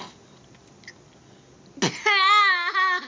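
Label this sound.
child laughing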